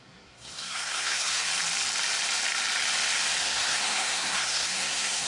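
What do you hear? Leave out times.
Boiled urad dal and chopped banana stem poured into a kadai of hot oil tempered with garlic paste, panch phoron and dried red chillies.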